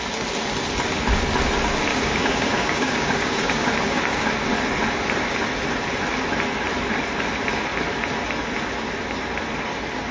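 Audience applauding: many hand claps merging into a dense, steady patter that eases off toward the end.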